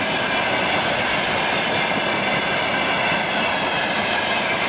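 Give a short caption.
A freight train of railway tank cars rolls past at speed: a steady rolling noise of steel wheels on rail, with clickety-clack over the rail joints and a steady high whine of several tones from the wheels.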